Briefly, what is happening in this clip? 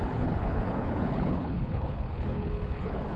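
Steady outdoor rushing noise, heaviest in the low end, with no distinct event standing out.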